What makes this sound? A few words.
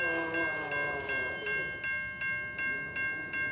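crossing bell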